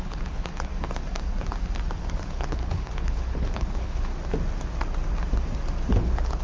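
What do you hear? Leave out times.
Steady rain, with many separate drops striking close to the microphone as sharp ticks over an even hiss.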